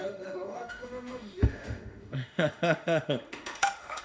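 Mostly people talking, with one sharp knock about one and a half seconds in.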